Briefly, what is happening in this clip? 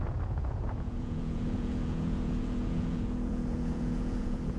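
Motorboat running across open water, with wind buffeting the microphone as a heavy low rumble.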